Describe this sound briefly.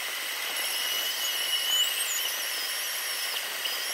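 Bandsaw running and its blade cutting slowly along a curve through a laminated hardwood block.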